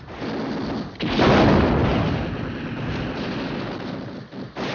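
Artillery fire: a heavy boom about a second in that rumbles away over the next couple of seconds, with a second boom starting right at the end.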